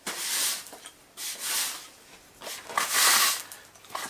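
Push broom sweeping grass cuttings across stone flagstones: four scraping strokes, a little over a second apart.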